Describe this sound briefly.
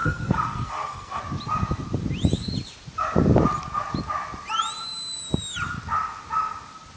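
Shepherd's whistle commands directing a working sheepdog.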